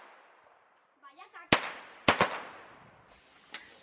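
Small firecrackers exploding on a paved street: one sharp bang about halfway through, then two more in quick succession, each with a short echo.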